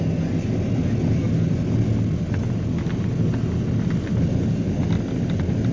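All-terrain vehicle's engine running steadily while driving over lake ice, a constant low drone with wind and rumbling noise, and a few faint ticks.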